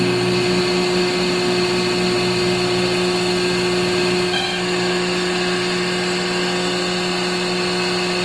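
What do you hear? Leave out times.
Metal lathe running, spinning an engine crankshaft, with a steady motor hum.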